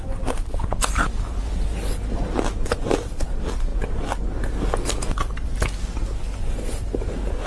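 Close-miked chewing and crunching of powdery shaved ice: a dense, irregular run of sharp crackles and crunches.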